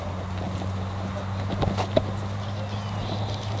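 Footsteps of people walking along a grassy dirt trail: scattered soft thuds and rustles at an uneven pace, over a steady low hum.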